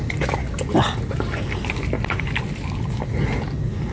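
Alaskan Malamute chewing a raw turkey wing, with scattered crunches and clicks of teeth on the raw bone, the sharpest about two seconds in.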